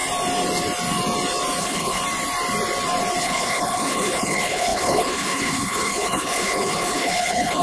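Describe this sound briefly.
Cam grinder finish-grinding a main journal of a Viper V10 camshaft: the wheel runs steadily against the turning journal under flowing coolant, a constant whine over a hiss.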